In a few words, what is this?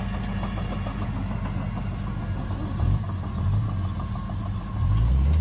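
diesel engine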